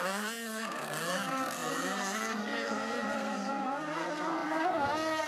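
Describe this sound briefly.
Radio-controlled racing boat's engine running flat out across the water, a high, continuous note whose pitch keeps rising and falling as the boat speeds up, turns and passes.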